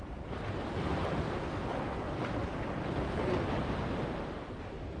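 Ocean surf washing onto a sandy beach, with wind buffeting the microphone.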